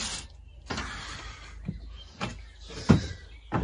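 A glass window pane being slid along its plastic runner by hand: short rubbing slides broken by several knocks, the sharpest a little past three seconds in.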